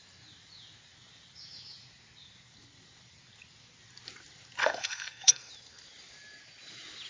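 Pond water splashing and dripping as a hand dips and moves in it, loudest about five seconds in. Birds call in the background with short repeated trills, and a sharp knock comes near the end.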